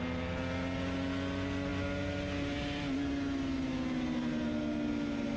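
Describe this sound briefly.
Yamaha TZR250 1KT two-stroke parallel-twin engine running hard at track speed, heard from on the bike.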